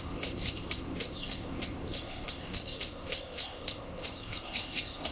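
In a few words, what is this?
blackbird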